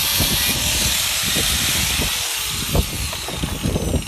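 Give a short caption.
Angle grinder with a thin cutting disc running and cutting through rusty chassis steel, a steady high hiss over the motor's whine.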